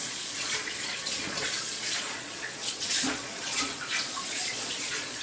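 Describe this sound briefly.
Steady running water with light splashing.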